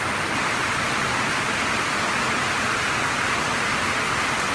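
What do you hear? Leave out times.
Heavy spring rain downpour, a steady, even hiss of rain falling, heard from under a carport roof.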